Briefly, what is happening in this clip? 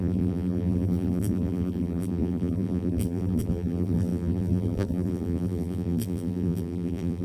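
Steady low drone of an airliner's engines and the rumble of its wheels rolling along the runway, heard from inside the cabin.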